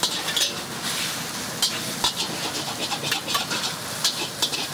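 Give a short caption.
Metal spatula repeatedly scraping and clacking against a wok as noodles, bean sprouts and greens are stir-fried, over a steady sizzle.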